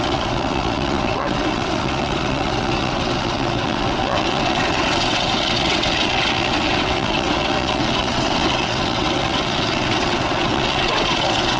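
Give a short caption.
CP Alco diesel locomotive's 12-251 engine idling steadily, with a few faint clanks and short swells of hiss now and then.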